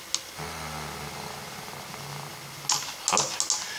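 Computer mouse and keyboard clicks while a colour is picked in a code editor: one click just after the start, then a quick run of five or six sharp clicks about three seconds in.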